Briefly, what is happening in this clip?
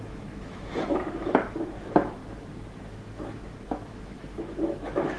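Small scattered clicks and taps of fingers and wire ends being pressed onto the terminals of a cylindrical battery cell on a tabletop, about eight in all, over a faint steady hum.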